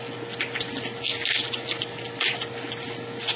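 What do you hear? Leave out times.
Plastic bubble wrap crinkling and crackling as it is cut open with a knife and unwrapped, with a few sharp snaps.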